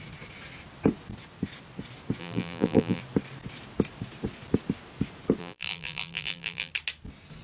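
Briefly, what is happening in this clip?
Whiteboard markers writing on a whiteboard.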